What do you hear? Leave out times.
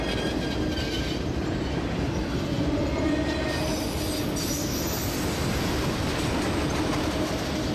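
Freight train of autorack cars rolling past close by: a steady rumble and clatter of steel wheels on the rails.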